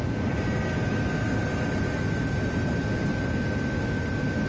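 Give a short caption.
Steady cabin roar of a Boeing 737-700 on approach, from its CFM56-7B turbofan engines and the airflow over the airframe. A steady high whine sits over the roar.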